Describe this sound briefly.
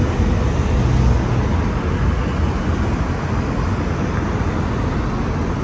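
City street traffic: a steady rumble of cars.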